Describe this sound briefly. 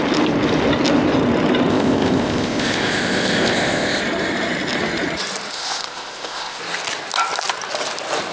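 Carrera Hellcat mountain bike being ridden: steady tyre and wind noise with scattered clicks and rattles.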